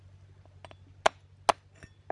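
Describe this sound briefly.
Cleaver chopping snail shells on a wooden block.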